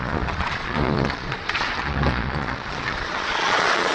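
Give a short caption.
Wind rushing over a GoPro's microphone as the skater moves at speed, with skate blades scraping the ice.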